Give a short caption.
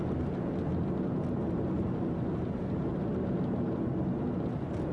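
Steady road noise inside a moving car's cabin: tyre and engine noise at cruising speed, an even rumble with a faint steady low hum.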